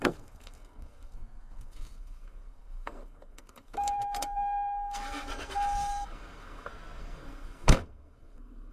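Toyota Tacoma pickup being unlocked and entered: key and door-latch clicks, then a steady key-in-ignition warning tone for about two seconds as the key goes in, a rush of the engine starting, and the door slamming shut with one loud thud near the end.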